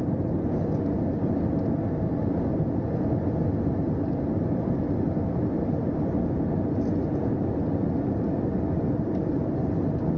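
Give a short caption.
Steady cabin noise inside an Airbus A320-232 on final approach, heard from a seat over the wing: a constant low rumble of its IAE V2500 engines and the airflow over the fuselage, holding an even level throughout.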